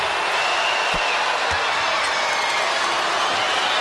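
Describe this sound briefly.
Steady basketball-arena crowd noise, with a few short thuds of a basketball bouncing on the hardwood court.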